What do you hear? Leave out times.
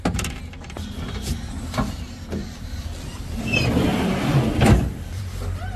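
Diesel engine running low and steady under scattered knocks and clanks.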